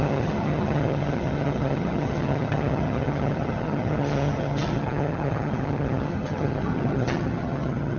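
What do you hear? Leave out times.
Older tram heard from inside the passenger saloon while running: a steady rumble of wheels on rail and running gear, with scattered knocks and rattles.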